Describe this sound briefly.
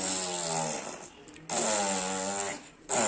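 A young child's voice making a run of wordless, breathy vocal sounds, five in a row: two drawn out.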